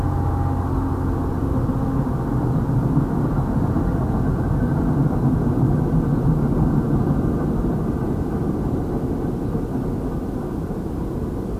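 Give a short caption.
MBTA commuter rail passenger coaches rolling past on the track: a steady rumble of wheels on rails.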